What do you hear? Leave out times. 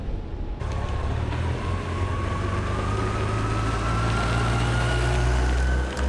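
Scania V8 heavy-haul tractor unit pulling a loaded low-loader trailer past, its diesel engine rumbling heavily with a slowly falling engine tone.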